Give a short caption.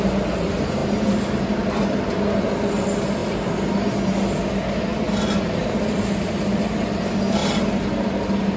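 Rotary drum carbonization furnace and its drive motors running with a steady hum.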